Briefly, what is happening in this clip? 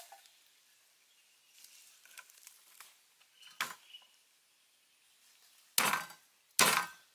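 Large kitchen knife cutting a rack of raw beef ribs apart on a round wooden chopping board: irregular knocks and taps of the blade against bone and board.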